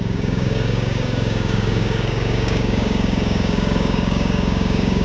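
Toro TimeCutter zero-turn riding mower's engine running steadily as the mower is driven up onto a utility trailer.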